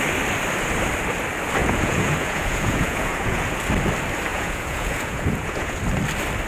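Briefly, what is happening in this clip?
Rushing whitewater of river rapids around a racing canoe, a steady hiss and churn of water. Wind buffets the microphone, with irregular low thumps throughout.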